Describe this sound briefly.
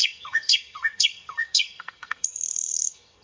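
Birdsong.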